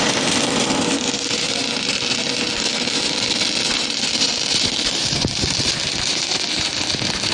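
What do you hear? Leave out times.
Stick (MMA) welding arc burning a 4.0 mm electrode on DC current: a steady crackling hiss.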